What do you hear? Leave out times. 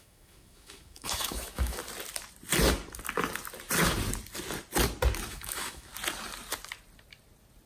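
Thick glossy slime mixed with clay and glitter being kneaded and squeezed by hand, giving sticky crackling and tearing sounds. It comes in bursts.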